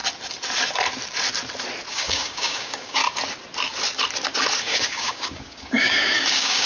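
Scattered light taps, clicks and rustles as a cardboard-cored roll and hand tools are handled on a carpet and pad. About six seconds in, an even, steady hiss-like rustle starts.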